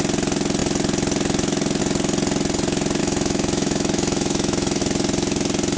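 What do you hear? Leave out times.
Portable generator's small engine running on propane through an on-demand regulator, holding a steady speed with no change in pitch or level.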